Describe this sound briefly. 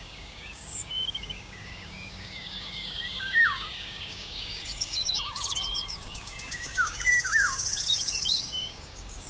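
Small birds chirping and calling.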